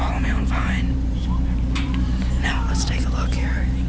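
Hushed whispering voices in short breathy phrases, over a steady low hum.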